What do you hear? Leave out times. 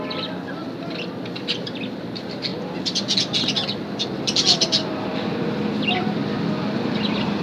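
Budgerigars chattering in bursts of rapid high chirps, over a steady low background rumble.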